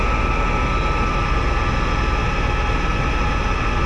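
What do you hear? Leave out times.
Tour helicopter in cruise flight heard from inside the cabin: a loud, steady drone of engine and rotor noise, heavy in the lows.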